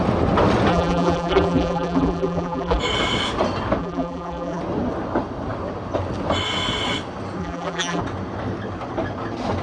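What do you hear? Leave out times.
Ikawa Line passenger train running on rails over a bridge and slowing into a station.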